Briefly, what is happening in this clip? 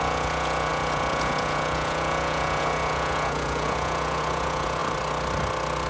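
Small engine of a hydraulic log splitter running steadily while the ram pushes ash through a 4-way wedge, with several sharp cracks and snaps as the wood splits apart.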